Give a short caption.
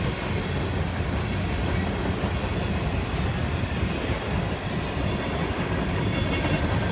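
Freight cars of a long, fast freight train (covered hoppers and tank cars) rolling past: a steady rumble of steel wheels on rail, with wheels clicking over the rail joints now and then.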